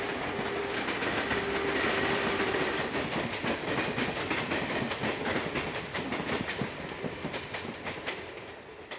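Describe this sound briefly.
Electric commuter train passing close by, its wheels clattering over the rail joints.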